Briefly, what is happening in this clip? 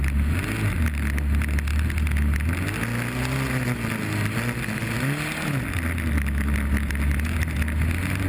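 Onboard sound of a 2.5 Liter Stock inboard hydroplane's four-cylinder engine running hard at racing speed, with wind and water noise.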